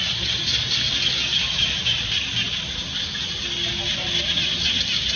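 A steady, high-pitched drone of insects calling in chorus.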